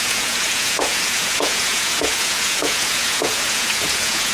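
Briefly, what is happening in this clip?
Pork offal sizzling on a flat steel griddle.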